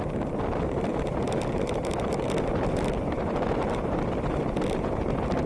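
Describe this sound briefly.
Wind buffeting the microphone of a handlebar-mounted camera on a moving bicycle, over a steady rumble of tyres on the road.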